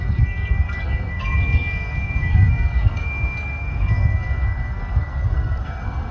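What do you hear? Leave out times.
Wind chimes ringing on a few fixed high notes that come and go, over wind gusting on the microphone.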